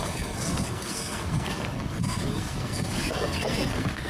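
R/C monster trucks racing over a dirt track, their drive and tyres making a steady noisy whir, with a couple of sharp knocks about two and three and a half seconds in.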